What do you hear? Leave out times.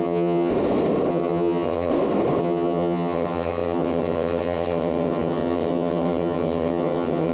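Whitewater rapids rushing and churning around an inflatable raft, a steady loud rush of water.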